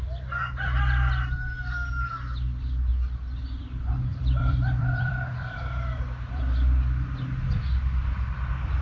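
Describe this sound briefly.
A rooster crowing several times, each crow a drawn-out call.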